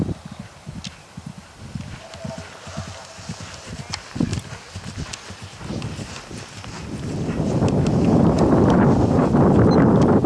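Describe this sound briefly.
A horse galloping on grass, its hoofbeats drumming in a steady rhythm.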